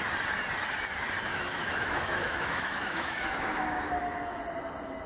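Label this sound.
train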